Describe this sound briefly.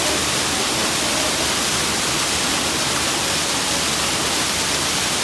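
Steady rush of running water, with faint voices murmuring underneath.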